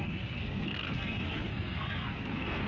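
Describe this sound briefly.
A large pack of motorcycles idling together in a steady low rumble.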